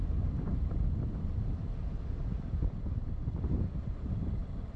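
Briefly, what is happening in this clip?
Subaru Outback driving over a rutted dirt track, heard from a hood-mounted camera: a steady low rumble of the car and its tyres with wind buffeting the microphone, and a few knocks as it rides over bumps.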